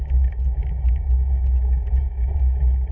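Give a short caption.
Steady low rumble of a fatbike's wide tyres rolling over packed snow, the vibration carried into a bike-mounted camera, with many small clicks and rattles scattered through it.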